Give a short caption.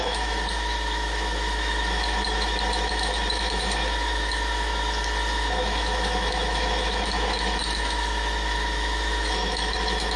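A CNC milling machine's end mill cutting a metal part, the spindle running steadily. The cutting noise changes several times as the tool works through its passes.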